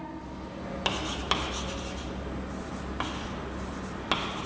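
Chalk scratching across a blackboard as words are written, with a few sharper taps of the chalk against the board.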